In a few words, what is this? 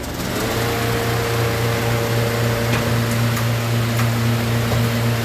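exhaust fan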